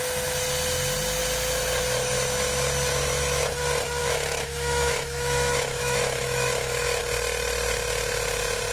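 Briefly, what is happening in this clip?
DIY CNC router cutting plywood.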